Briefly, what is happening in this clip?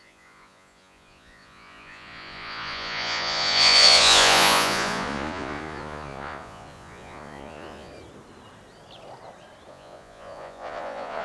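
A jet engine passing at speed.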